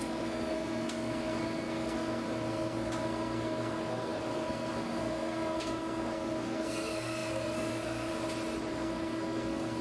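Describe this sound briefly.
Steady loud hum of cleanroom air handling and fume hood exhaust.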